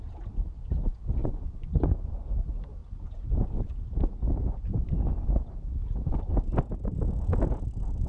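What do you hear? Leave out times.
Wind buffeting the microphone and fast river current slapping against the hull of an anchored fishing boat, in a steady rumble broken by frequent irregular thumps.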